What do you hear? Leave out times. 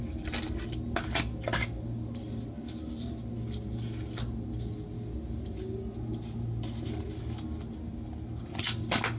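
A tarot deck being shuffled by hand, in several bursts of rapid card clicks with short pauses between, over a steady low hum.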